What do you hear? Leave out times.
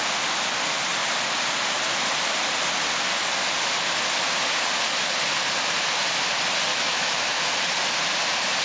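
Small waterfall cascading over rock ledges: a steady rush of falling water.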